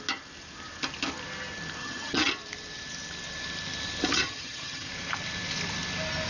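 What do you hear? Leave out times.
Raw chicken pieces frying in oil and onion paste in an aluminium pot, sizzling as a steel ladle stirs and scrapes them. The ladle knocks against the pot several times.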